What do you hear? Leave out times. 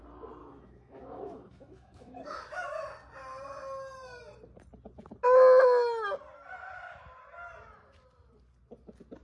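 Aseel roosters crowing several times, with quieter, shorter calls between the crows.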